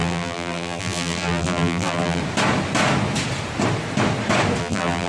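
An irregular series of about fifteen sharp knocks against the sheet-steel panels of a locker cabinet, coming two to four a second from about half a second in and stopping near the end.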